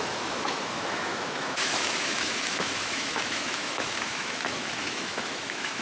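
Light rain hissing steadily, louder and brighter from about one and a half seconds in, with scattered sharp ticks every half second to a second.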